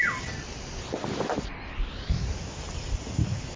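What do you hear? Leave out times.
Outdoor garden ambience.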